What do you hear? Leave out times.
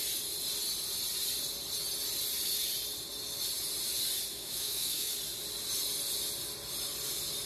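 Handheld power cutter grinding into an asphalt road surface with a high screech over a steady motor tone.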